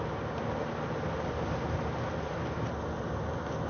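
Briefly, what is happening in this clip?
Strong thunderstorm wind and driving rain, the wind buffeting the microphone in a loud, unbroken rush of noise heaviest at the low end.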